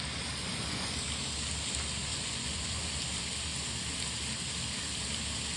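Heavy, wind-driven rain coming down in sheets: the steady, even hiss of a downpour.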